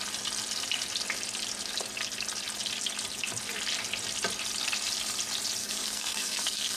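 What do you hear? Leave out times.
Eggplant omelette frying in hot oil in a pan: a steady crackling sizzle full of fine pops.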